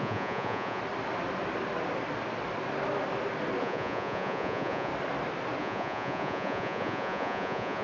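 Steady background noise: an even hiss and rumble with no distinct events.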